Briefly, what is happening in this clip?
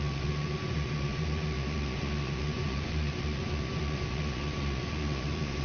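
Small propeller aircraft's engine and propeller running steadily, heard from inside the cockpit, with a thin steady whine on top of the drone.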